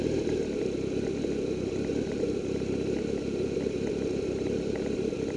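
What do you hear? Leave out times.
Triumph Tiger 1200's three-cylinder engine running at low revs as the motorcycle rides slowly down a narrow lane: a steady low rumble.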